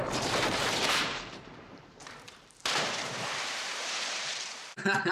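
Movie-soundtrack gunfire: a loud blast at the start that dies away over about two seconds, then a second sudden burst of noise about three seconds in that lasts about two seconds.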